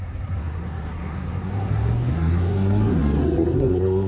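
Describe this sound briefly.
A 2019 Ram 1500's 5.7-litre Hemi V8 accelerating away through a Flowmaster Super 44 muffler and dual exhaust. The engine note rises steadily in pitch and loudness.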